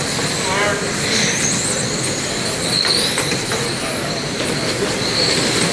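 High-pitched whine of several 1/10-scale electric RC touring cars with 10.5-turn brushless motors running together on a carpet track, the whines gliding up in pitch as the cars accelerate, over a steady rush of tyres and drivetrains.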